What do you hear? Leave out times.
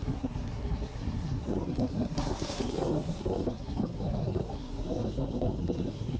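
Wind buffeting the microphone.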